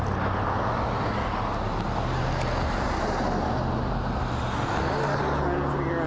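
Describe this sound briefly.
Street traffic noise.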